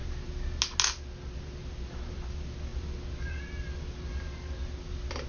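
Two sharp clicks close together about a second in as small metal parts of a PCP air rifle are handled, then a faint wavering high-pitched call a little past the middle and another click near the end. A steady low hum runs underneath.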